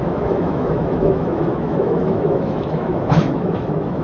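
Postojna Cave's open tourist train running along its track, a steady rumble and rattle of the carriages, with one sharp clack about three seconds in.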